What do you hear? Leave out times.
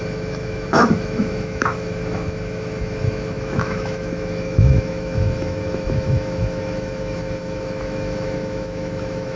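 Steady faint hum throughout, with scattered light clicks and low knocks from a computer power supply circuit board and soldering iron being handled while unused wires are desoldered.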